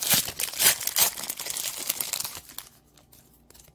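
A baseball card pack's plastic wrapper being torn open and crinkled by hand, a dense run of crackles that stops about three seconds in, leaving a few faint clicks.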